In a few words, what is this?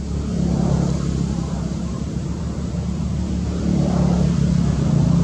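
vehicle engine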